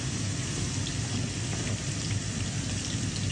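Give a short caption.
Bitter gourd (karela) slices frying in oil in a frying pan, sizzling with a steady crackling hiss as a spatula stirs them, over a steady low hum.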